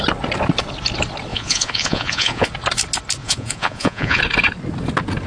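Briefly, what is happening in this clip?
Metal hand tools and compression-tester fittings clicking and clinking irregularly against the engine as they are worked at a spark plug hole.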